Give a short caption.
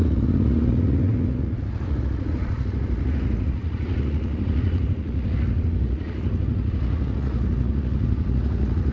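Motorcycle engine running under way, likely the Yamaha Ténéré 700's parallel-twin.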